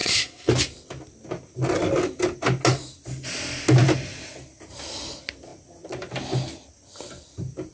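Hands handling the plastic needle plate and bobbin area of a CNY portable embroidery machine: irregular clicks and knocks, the sharpest about a second, two and a half and three and a half seconds in, with short spells of rubbing between.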